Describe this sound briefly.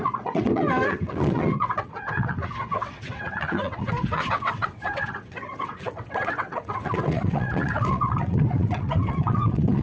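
A flock of baladi hens clucking, many short calls overlapping without a break, as they are let out of the coop to be fed.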